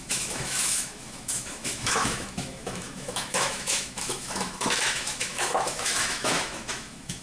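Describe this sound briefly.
Hockey card packs being handled and opened by hand: crinkling and rustling of the pack wrappers and cardboard.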